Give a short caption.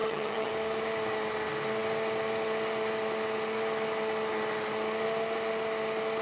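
Electric blender running steadily, its motor holding one even pitch throughout as it purées pineapple with cucumber juice and water.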